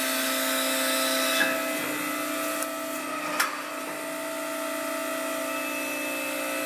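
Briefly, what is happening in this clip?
Custom truck tire debeader running, its motor giving a steady whining hum as it pulls the steel bead wire out of a truck tire.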